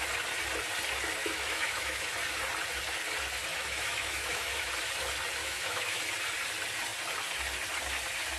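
Baby pigeons frying in hot oil in a pan, a steady sizzling hiss, while they are turned over with tongs.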